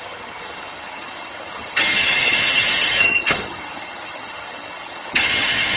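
KILEWS SKD-BE brushless electric screwdriver: a short beep from its keypad, then the motor runs twice for about a second and a half each, driving a screw. Each run stops with a sharp click as the driver shuts off at the set torque, with a short beep from the built-in screw counter confirming the screw is fastened.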